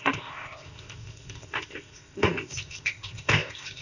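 Fresh chillies, bay leaves and cumin frying in hot mustard oil in a kadhai: a faint sizzle broken by a few sharp pops and crackles as the oil spits.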